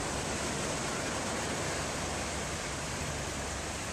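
Steady rush of small waves breaking in shallow surf on a sandy beach.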